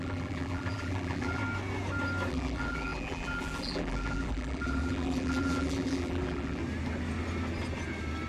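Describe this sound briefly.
Diesel engines of heavy earthmoving machines running under load, the engine note dropping and picking up again a few times.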